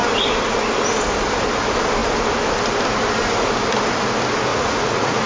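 Honeybees buzzing steadily around an open hive: the continuous hum of many bees on the frames and in the air.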